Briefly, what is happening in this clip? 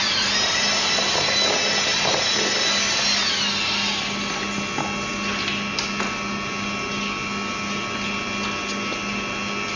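An electric power tool's motor running steadily with a whine over a low hum.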